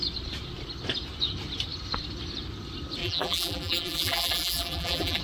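Small birds chirping in the background, with scattered sharp metal clinks, the loudest about three seconds in and a cluster soon after, from a dog's tie-out chain as the dog shifts about.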